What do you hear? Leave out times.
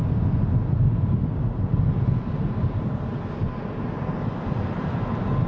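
Airbus A380's four jet engines running as the airliner rolls along the runway: a steady low rumble with a faint thin whine above it.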